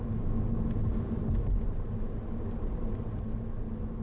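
Steady engine and road rumble inside the cabin of a Honda Odyssey RB3 minivan with a 2.4-litre four-cylinder engine, driving along at moderate speed, with a brief low thump about one and a half seconds in.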